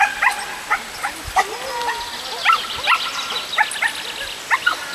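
A dog giving short, high-pitched yips and barks, several of them at irregular intervals, the loudest near the start and about two and a half seconds in.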